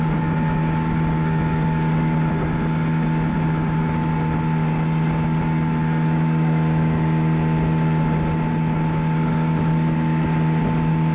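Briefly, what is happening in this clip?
Outboard motor of a small passenger boat running steadily at constant speed, a loud, even engine drone with no change in pitch.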